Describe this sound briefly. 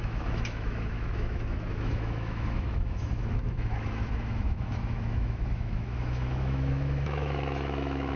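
Chevrolet pickup truck's engine running under load as it crawls up a rocky trail.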